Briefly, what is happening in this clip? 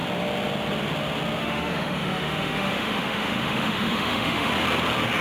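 Heavy rain on a wet street with motor traffic running through it: engines going and tyres swishing on the flooded road. A dog barks now and then.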